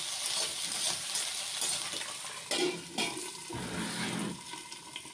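Pigeon meat and potatoes sizzling in a wok as a metal spatula stirs and scrapes them. About two and a half seconds in, the spatula clanks sharply on the wok twice. Then water is poured into the hot pan with a short rushing hiss, and the glass lid is set on with a light click.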